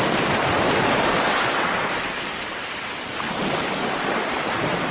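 Ocean waves washing, a steady rush that swells about a second in and then eases off.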